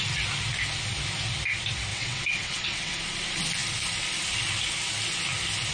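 Thin potato slices deep-frying in hot oil: a steady bubbling sizzle with scattered small crackles and a couple of sharper pops.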